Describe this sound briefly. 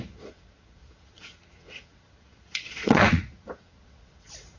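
Handling noises from a wiring harness in plastic split loom and hand tools being worked with on a workbench.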